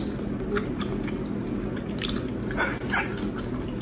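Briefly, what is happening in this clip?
Soft chewing of buttered lobster tail meat, with a few faint mouth clicks over a low steady hum.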